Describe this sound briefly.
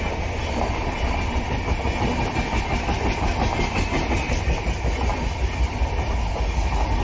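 LHB passenger coaches of an express train rolling past at speed.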